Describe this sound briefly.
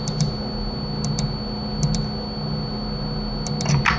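Computer mouse clicking in quick press-and-release pairs, several times, as faces of a 3D mesh are selected one by one.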